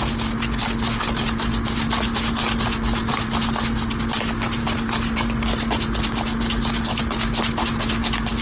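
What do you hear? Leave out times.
Paper banknotes being handled and sorted, a dense run of rustling and small flicks of the bills, over a steady low hum.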